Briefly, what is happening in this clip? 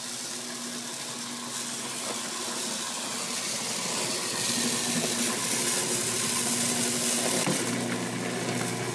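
CatGenie self-washing litter box running its cleaning cycle.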